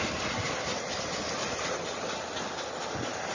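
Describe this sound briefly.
Tractor-driven groundnut decorticator (peanut shelling machine) running at working speed: a steady, dense mechanical clatter from the belt-driven shelling drum and shaking sieve as shelled groundnuts pour out.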